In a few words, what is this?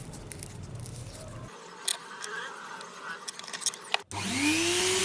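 rotary tool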